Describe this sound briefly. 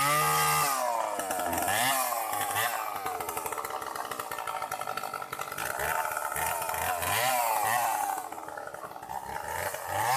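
Echo 452VL two-stroke chainsaw running.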